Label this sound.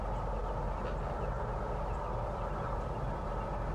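ambient noise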